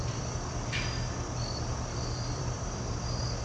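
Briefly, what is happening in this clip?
Crickets chirping steadily in a continuous chorus, over a steady low hum, with a couple of faint knocks.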